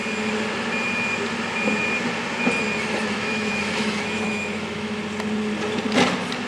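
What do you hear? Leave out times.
Backhoe loader's diesel engine running with its backup alarm giving regular short high beeps as it reverses.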